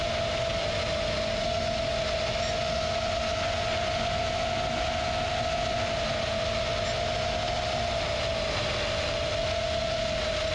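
FPV quadcopter's motors and propellers whining at a fairly steady pitch that wavers slightly, over a low rumble.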